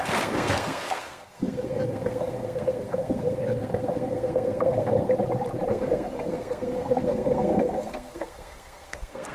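Swimmers diving into a pool with a splash about half a second in. Then a muffled underwater rush of water and bubbles with a steady hum, as heard below the surface, which fades near the end.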